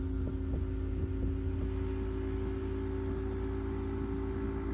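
Motorboat engine running steadily underway: an even hum over a heavy low rumble, with no change in speed. The sound starts abruptly at a cut just after the start.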